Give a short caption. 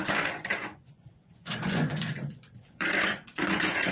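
Glassware and dishes clinking and clattering as they are lifted out of a dishwasher rack and set down on a stone countertop. The knocks come irregularly.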